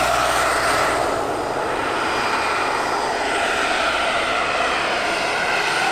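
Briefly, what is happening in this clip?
Turbine-powered scale model Eurocopter H145 helicopter in flight.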